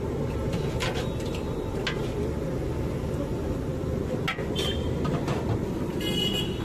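A metal ladle clinking against a large metal cooking pot and steel plates, a handful of sharp clinks, over a steady rumble of street traffic. A brief high ringing sound comes near the end.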